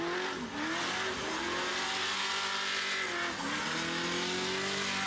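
Off-road buggy's engine revving hard and held at high revs while it spins donuts, its tyres spinning on tarmac. The engine pitch dips and climbs back up twice.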